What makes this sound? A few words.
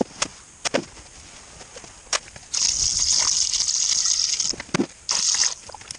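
pouring liquid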